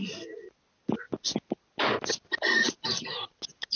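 Soft, indistinct speech close to a whisper, with a breathy hiss at the start, then short broken murmured phrases.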